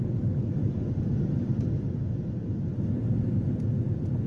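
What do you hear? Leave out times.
Boeing 737 cabin noise during takeoff, heard from a seat by the wing: the jet engines at takeoff power make a loud, steady rumble.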